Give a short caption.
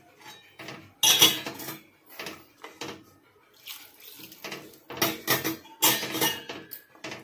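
Wooden spatula stirring thin mutton gravy in a steel kadhai: irregular knocks and scrapes against the pan with liquid sloshing.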